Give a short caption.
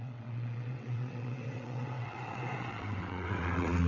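Rally car engines revving hard as the cars climb the hill one after another, the pitch rising and falling through gear changes.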